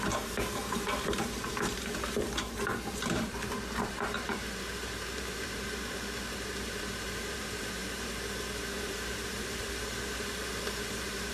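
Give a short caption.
Chopped onion, carrot, celery and garlic sizzling in the stainless steel inner pot of an Instant Pot on the sauté setting.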